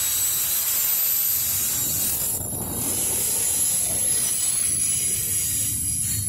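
Double-stack intermodal container cars rolling past: a loud, steady rumble of steel wheels on the rails, with a thin high-pitched wheel squeal held throughout.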